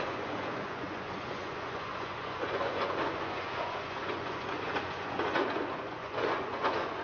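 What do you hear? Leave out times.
Hydraulic excavator demolishing a brick school building: its engine runs continuously under irregular clanks and crashes of breaking masonry and timber.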